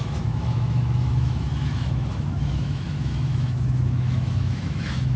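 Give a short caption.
Steady low hum of an idling engine-like motor.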